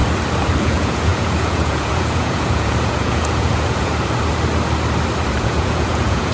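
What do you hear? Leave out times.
Heavy rain falling steadily, an even hiss of drops.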